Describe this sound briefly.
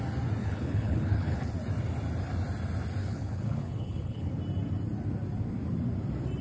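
Steady low rumble of road traffic, with vehicle horns tooting briefly several times.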